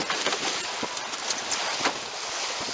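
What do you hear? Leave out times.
Water rushing and splashing along the hulls of an A-Class catamaran under sail, with wind buffeting the boat-mounted microphone.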